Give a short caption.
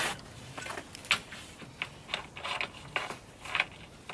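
Battipav Lampo Cut Easy Break large-format tile cutter being worked on a porcelain slab.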